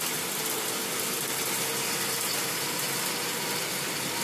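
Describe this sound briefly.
Bus engine running at highway speed, heard from the driver's cabin over a steady rush of road and wind noise.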